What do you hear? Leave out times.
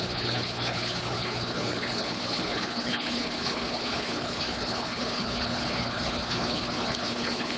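Aquarium filter and pump running: steady water bubbling and splashing in the tank over a constant low electrical hum.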